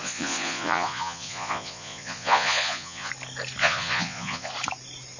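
Shallow water trickling, with irregular small splashes and sloshes. A faint steady low hum runs underneath.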